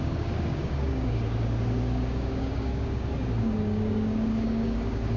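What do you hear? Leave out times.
Scania N230UD OmniCity double-decker bus heard from inside, its five-cylinder diesel and gearbox whining over a steady low rumble.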